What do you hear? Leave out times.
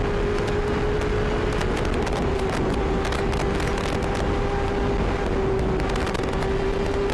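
Kawasaki ZX-10R's inline-four engine heard from the rider's seat, climbing in revs through a couple of upshifts.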